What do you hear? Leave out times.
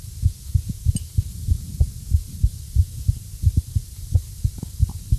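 A heartbeat recorded close up.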